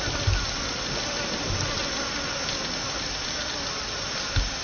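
Steady high-pitched drone of forest insects, with a few soft low thumps about half a second in, near two seconds and near the end.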